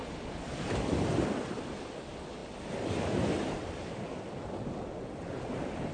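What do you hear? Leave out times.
Ocean surf.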